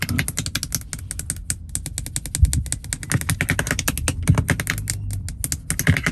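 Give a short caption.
Long fingernails tapping rapidly on a car's plastic interior door trim: a dense, irregular patter of light clicks.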